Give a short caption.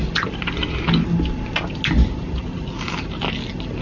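Close-up mouth sounds of someone chewing pork chop meat picked off the bone, with many small wet clicks and smacks.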